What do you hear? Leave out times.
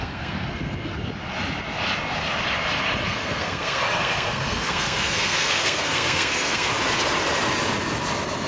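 Airbus A319's twin IAE V2500 turbofan engines on landing.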